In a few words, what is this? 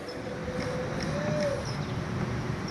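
bird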